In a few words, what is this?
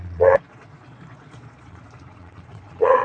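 dog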